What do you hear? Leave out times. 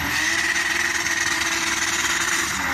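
A drift car's engine revving up and down over and over while its rear tyres spin and squeal.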